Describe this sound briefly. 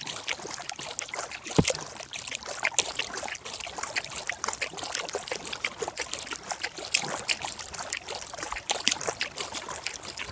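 Kayak being paddled on a lake: water trickling and splashing off the paddle blades with each stroke, with sharp knocks now and then.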